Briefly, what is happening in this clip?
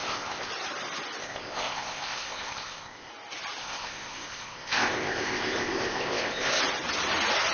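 Steady hissing noise of factory machinery.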